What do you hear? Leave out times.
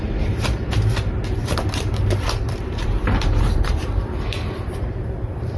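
A deck of tarot cards being handled by hand, shuffled and laid out on a table.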